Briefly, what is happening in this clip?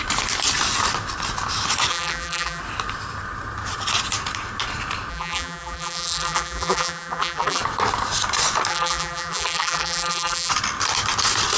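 Origami paper being folded and creased by hand: crisp, irregular rustles and crinkles, with sharp scrapes as folds are pressed flat.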